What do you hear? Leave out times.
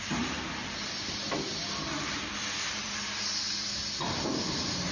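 Fiber laser cutting machine's exchange table running, its pallets moving along their rails with a steady hiss.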